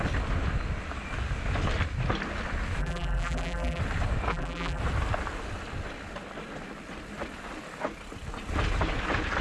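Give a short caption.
Wind buffeting the microphone on a mountain bike descending a rocky trail, mixed with rattles and knocks of the bike over the rough ground.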